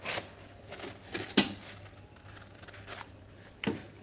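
Paper instruction booklets rustling and flapping as they are handled and lifted out of a stainless steel cooker pot, with a few sharp taps, the loudest about one and a half seconds in.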